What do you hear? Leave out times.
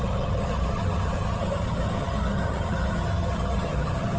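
Tractor's diesel engine running at a steady speed, a constant low drone.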